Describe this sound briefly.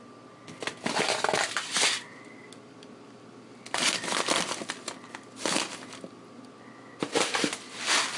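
Plastic food packaging crinkling and rustling as bags and containers are handled and shifted on pantry shelves, in repeated irregular bursts with short pauses between.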